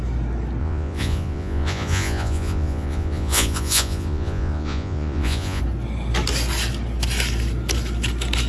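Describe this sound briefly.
Paper pull-tab tickets being handled and their perforated tabs ripped open.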